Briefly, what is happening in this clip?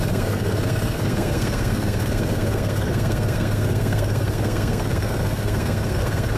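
A vehicle's engine running steadily, heard from on board while moving, with a constant low hum.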